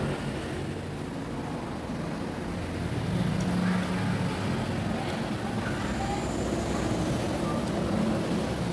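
Road traffic: a steady low engine hum from motor vehicles running, over road noise.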